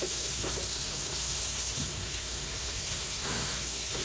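A pan sizzling steadily on a gas stove.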